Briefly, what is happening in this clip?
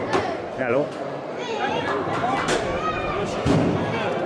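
Crowd of onlookers talking and calling out, many voices overlapping, with several sharp knocks and bangs scattered among them.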